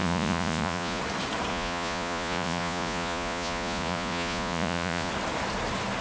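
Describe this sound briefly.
Steady heavy rain falling on a clay-tiled roof, a dense, even patter.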